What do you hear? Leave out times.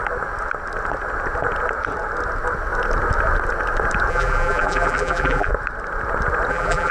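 Underwater ambience heard through a submerged camera housing.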